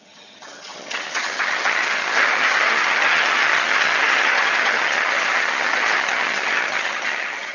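Audience applauding: the clapping starts about half a second in, swells quickly, holds steady, then dies away near the end.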